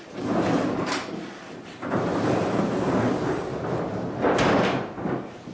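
Wooden pocket door pulled out of the wall and slid shut, rumbling along in two pulls, then knocking against the jamb about four and a half seconds in.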